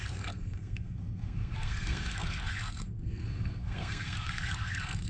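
Spinning reel cranked in spells of about a second while a fish is played on a bent rod, over a steady low wind rumble on the microphone.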